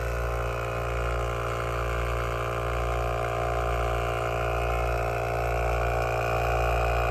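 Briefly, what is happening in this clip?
12V piston air compressor (Heyner Big Air 40L Pro) running steadily under load as it inflates a flat van tyre, with the van's engine idling underneath it. The motor's hum has an even low pulse.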